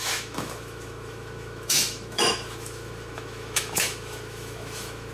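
Several short, sharp metallic clanks and knocks of tools being handled and set down in the shop, the two loudest about half a second apart around two seconds in and two smaller ones near four seconds, over a steady low hum.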